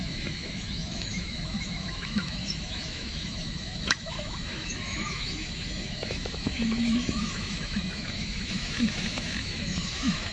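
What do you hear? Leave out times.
Rural outdoor ambience: a steady high insect drone with many scattered bird chirps.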